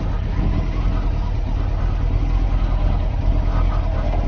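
Honda CBR900 Fireblade motorcycle's inline-four engine running steadily at low speed as the bike rolls slowly over cobblestones, a constant low rumble.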